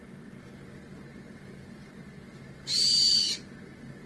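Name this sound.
bird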